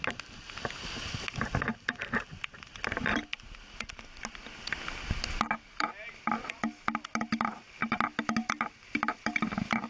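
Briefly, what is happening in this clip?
Storm floodwater rushing and splashing along a street, with water gushing up out of an overflowing drain, and many irregular knocks of spray and rain hitting the microphone.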